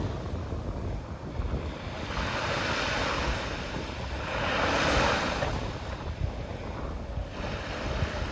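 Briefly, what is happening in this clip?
Small waves breaking and washing up a sandy beach.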